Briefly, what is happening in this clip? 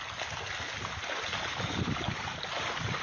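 Steady splashing and trickling of shallow water, with occasional low thuds.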